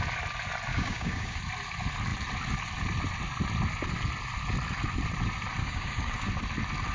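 A whole catfish deep-frying in hot oil in an aluminium wok: a steady sizzle with dense crackling spatter, over a low rumble.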